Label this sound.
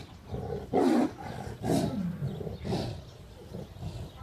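tiger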